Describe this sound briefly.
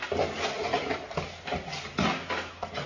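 A cutter blade slitting packing tape along a cardboard shipping box, with irregular scraping and rustling of cardboard.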